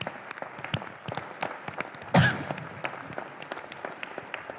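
Large audience applauding, many hands clapping together, with one louder burst standing out about halfway through.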